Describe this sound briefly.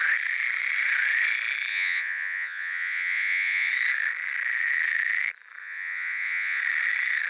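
A chorus of frogs calling densely and loudly.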